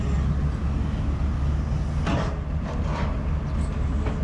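CDM6225 crawler excavator's diesel engine running with a steady low drone as its steel tracks creep onto the low-bed trailer deck, with several sharp metallic clanks about two seconds in and again near the end.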